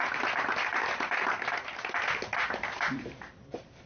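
A small group applauding, the clapping dying away about three seconds in.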